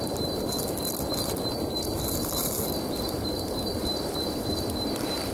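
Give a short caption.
Steady low rush of a Swedish fire torch burning under a kettle, with a thin, high, finely pulsing insect trill over it and a few faint crackles as dry leaves are crumbled into the kettle.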